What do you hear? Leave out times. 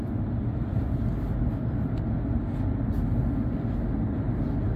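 Steady running rumble of a Class 75E electric multiple-unit train, heard inside the passenger cabin, with a few faint light ticks.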